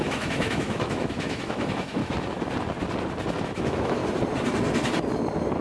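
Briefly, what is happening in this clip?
4-8-2 steam locomotive hauling a passenger train at speed, heard from an open carriage window just behind it: a steady running noise of the engine and wheels on the rails, with wind buffeting the microphone.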